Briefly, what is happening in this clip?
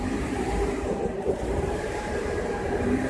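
City street traffic: cars passing on the road, a low rumble with tyre noise that slowly builds.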